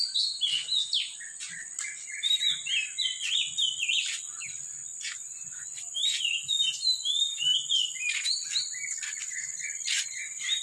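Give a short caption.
Several birds chirping and twittering in quick repeated phrases, over a steady high-pitched whine.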